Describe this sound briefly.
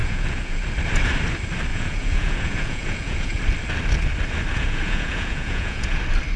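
Mountain bike rolling over a dirt singletrack: wind buffeting the camera microphone with a low rumble, over tyre noise on dirt and scattered sharp knocks and rattles from the bike on bumps.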